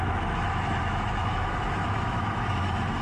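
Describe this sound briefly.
Mirage volcano show erupting.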